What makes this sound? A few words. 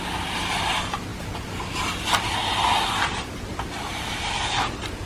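cat brushing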